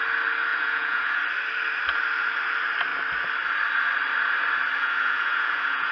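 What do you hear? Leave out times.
Steady rushing hiss with a faint, even engine-like hum underneath, from fire hose streams and running firefighting machinery at a fire.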